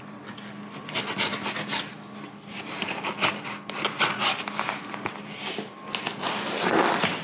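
Utility knife blade slicing and scraping through packing tape on a cardboard box, a run of short scratchy strokes, the loudest about seven seconds in.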